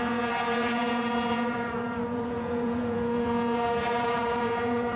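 Marching band brass, trumpets among them, holding a long, steady chord for about four seconds, with the notes changing near the end.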